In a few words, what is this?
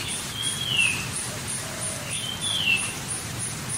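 bird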